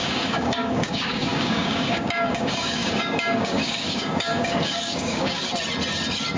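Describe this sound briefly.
Metal spatula scraping and clacking across a large flat iron griddle (tawa) in quick repeated strokes, over a hiss from the hot, steaming surface.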